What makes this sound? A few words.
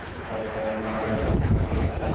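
wind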